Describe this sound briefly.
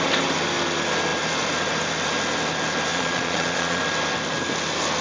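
Caterpillar 325C crawler excavator's diesel engine and hydraulics running steadily as it digs, swings and loads a bucket of fly ash into an articulated dump truck, with the dump truck's engine running alongside. A few short knocks stand out.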